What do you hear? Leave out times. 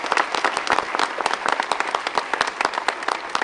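Audience applauding.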